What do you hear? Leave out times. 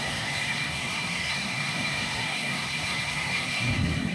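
Jet engine on a monster fire truck running and blasting its exhaust flame onto a car.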